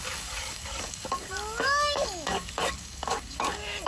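Clams being stir-fried in a hot pan: a steady sizzle, then from about a second in a run of sharp knocks and scrapes as they are stirred.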